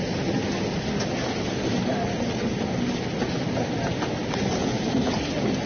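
Steady background rumble and hiss with a few scattered faint clicks, and no speech.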